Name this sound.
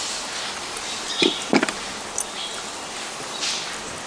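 birds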